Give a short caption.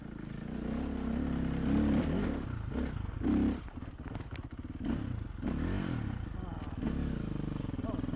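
Off-road dirt bike engine running under constantly changing throttle while riding a slippery singletrack, heard from the rider's own bike. The engine note rises and falls, with brief drops in loudness where the throttle eases off.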